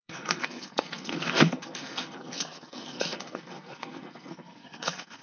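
Irregular clicks, taps and rustling of hands handling things right next to the microphone, with one louder knock about one and a half seconds in.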